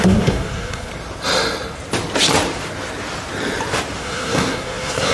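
A young man breathing hard in a few heavy, gasping breaths, the strongest about two and a half seconds in.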